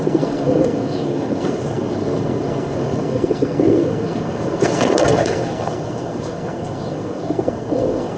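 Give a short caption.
Pigeons cooing over and over in low tones.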